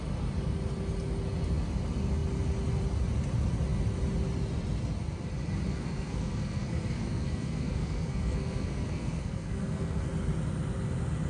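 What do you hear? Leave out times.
Jet airliner taxiing, heard from inside the cabin: the engines and wheels make a steady low rumble, with a mid-pitched hum that fades in and out.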